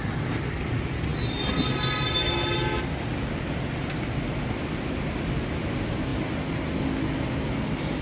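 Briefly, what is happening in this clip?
Steady rumble of street traffic.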